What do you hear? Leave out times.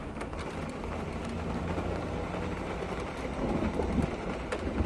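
Steady heavy rain heard from indoors, with drops ticking on the window glass.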